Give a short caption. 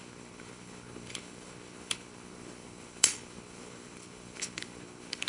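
Irregular clicks, taps and knocks from handling a Pentax Super-A 35mm SLR and a film cassette while loading film, with the camera back opened and the leader threaded toward the take-up spool.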